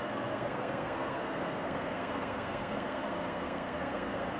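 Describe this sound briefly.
Steady downtown street noise with a constant mechanical hum, as light rail trains roll slowly in along the street track.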